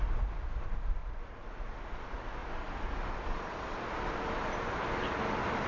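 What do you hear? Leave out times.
Steady low rumble of traffic and diesel construction machinery.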